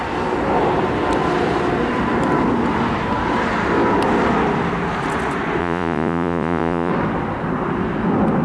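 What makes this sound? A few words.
jet aircraft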